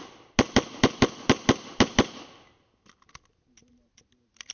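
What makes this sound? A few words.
gunshots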